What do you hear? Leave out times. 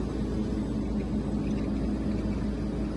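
FS SHARK N1100 corrugated-box inspection machine running: a steady mechanical drone from its belt conveyors and drive, with a low steady hum underneath.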